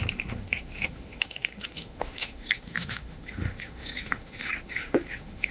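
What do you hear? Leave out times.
A cat biting and chewing a biscuit-type pet treat close to the microphone: a dense, irregular run of crisp crunches and mouth clicks.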